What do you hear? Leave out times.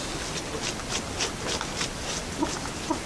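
Chickens clucking softly: a few short, faint clucks scattered through.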